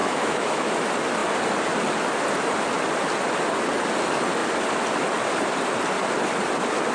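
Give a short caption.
River rapids rushing.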